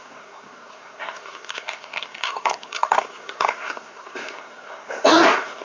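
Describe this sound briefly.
Dachshund crunching and chewing dry kibble taken from a hand, in a run of short crisp crunches.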